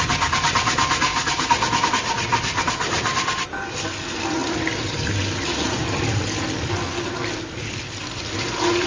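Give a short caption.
Stiff bristle brush scrubbing rusty metal parts of an antique bed-warming pan in a basin of wet, foaming cleaning solution, with fast back-and-forth strokes. The strokes pause briefly a few times.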